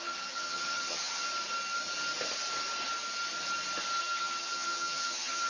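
Dyson DC44 Animal cordless vacuum running steadily: a loud, even rush of airflow with a constant high whine from its motor.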